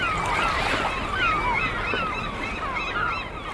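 A flock of seagulls calling: many short, overlapping cries throughout, over a faint wash of ocean waves.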